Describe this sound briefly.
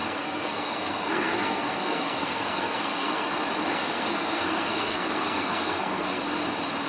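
Yamaha WR450F single-cylinder four-stroke dirt bike running on a trail ride, heard as a steady noisy rush.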